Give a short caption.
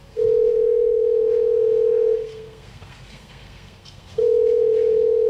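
Telephone ringback tone.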